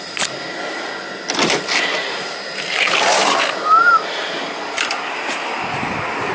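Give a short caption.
Scattered knocks and clicks, about a dozen.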